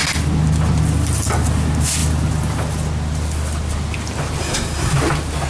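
Hands pressing and smoothing plasticine clay onto a cardboard disc: faint rubbing, a short double click just after the start and another click about one and a half seconds in, over a steady low hum.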